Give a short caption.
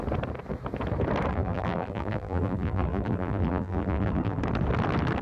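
Loud wind and road noise from a moving car, rough and uneven.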